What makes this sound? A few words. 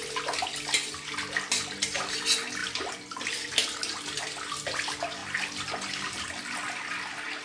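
water tap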